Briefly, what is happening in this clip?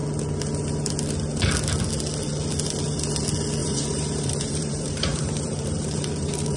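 Omelette eggs sizzling softly in a nonstick frying pan, with faint crackling pops over a steady low hum.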